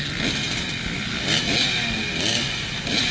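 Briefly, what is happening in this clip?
Several off-road dirt bike engines idling and being blipped, their revs overlapping in quick rises and falls.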